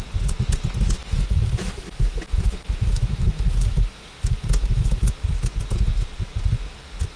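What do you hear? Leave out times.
Computer keyboard being typed on in irregular runs of keystrokes, with short pauses between runs; the key presses come through mostly as dull low thuds with faint clicks on top.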